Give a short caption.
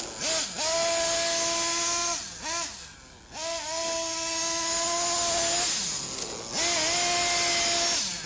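Small two-stroke glow-fuel engine (O.S. .21) of a Traxxas T-Maxx nitro RC truck running at high revs, its high-pitched note rising and falling and dropping off sharply again and again as the throttle is worked.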